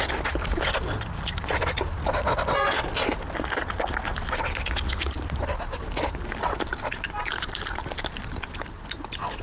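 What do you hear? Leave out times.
Close-up mouth sounds of a person chewing braised sheep-head meat in chili sauce: soft, wet chewing and smacking with small crunches scattered throughout.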